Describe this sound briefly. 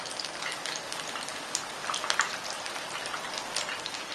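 Batter-coated bottle gourd pieces deep-frying in hot oil: a steady sizzle scattered with many small crackles and pops.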